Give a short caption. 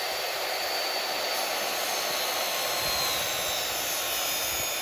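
Electric miter saw starting with a high whine and cutting wood.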